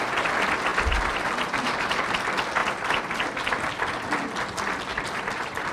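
Audience applauding, a dense run of hand claps that slowly dies down toward the end.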